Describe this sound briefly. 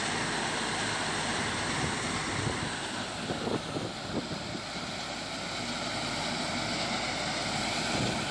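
Bhusa-making machine (a straw chopper for wheat straw) running steadily with a dense mechanical whir over an engine drone.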